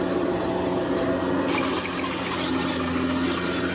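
Tracked rice combine harvester running steadily under load as it cuts and threshes rice: a steady engine drone with machinery clatter. About halfway through, a higher rushing noise gets louder.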